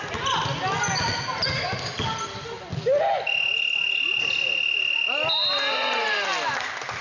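Basketball shoes squeaking on a hardwood gym floor and a basketball bouncing, with voices in the background. About halfway through, a single high steady tone sounds for about two seconds.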